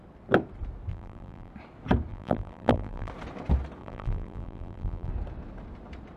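Sharp plastic clicks and knocks of a new exterior car door handle being fitted into its opening in the door: one loud click about half a second in, then a quick run of three more about two seconds in, and a few softer knocks after.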